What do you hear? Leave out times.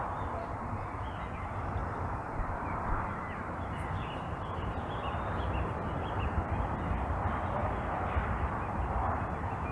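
A large flock of corvids calling all at once, a dense, continuous chorus of overlapping caws.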